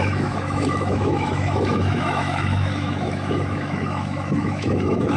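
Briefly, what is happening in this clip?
Swaraj 744 FE tractor's three-cylinder diesel engine running steadily as it pulls through deep wet mud.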